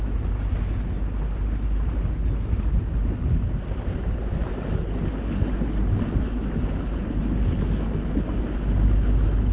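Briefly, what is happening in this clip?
Motorboat underway: a steady engine drone under rushing water.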